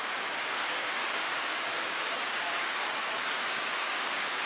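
Steady heavy rain falling on foliage and stone, an even hiss with no let-up.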